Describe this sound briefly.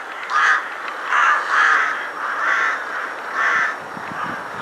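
A large flock of rooks cawing: a steady chorus of many overlapping calls.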